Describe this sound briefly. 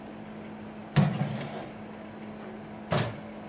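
Microwave oven door and dial controls being worked as a bowl of butter goes in to melt.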